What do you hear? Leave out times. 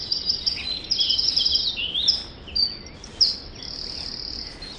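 Outdoor birdsong ambience: many birds chirping and singing at once over a low steady background hiss.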